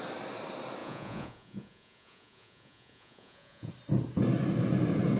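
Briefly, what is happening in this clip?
A propane hand torch hisses at the mouth of a propane forge.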